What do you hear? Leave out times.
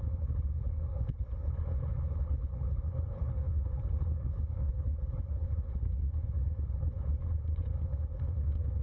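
Loud, steady low rumble of wind buffeting and road vibration on a handlebar-mounted camera on a road bicycle rolling over asphalt.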